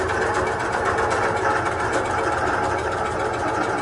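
Innova longarm quilting machine stitching steadily, its needle running a long basting stitch down the side edge of a quilt loaded on the frame.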